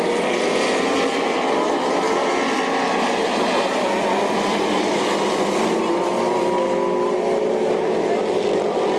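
Several dwarf race cars' small motorcycle engines running together, their pitches rising and falling as the cars circle the track.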